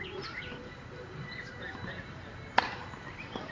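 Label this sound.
tennis racket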